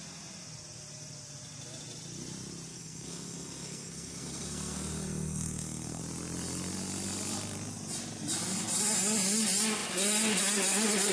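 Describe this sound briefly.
Dirt bike engine revving up and down as the bike rides a dirt track, with repeated rising pitch sweeps as the rider opens the throttle.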